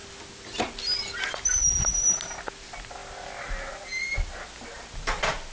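Handling noise from a handheld camera being moved about: scattered clicks and knocks over a faint steady hum that fades out near the end, with a brief high whine about one and a half seconds in.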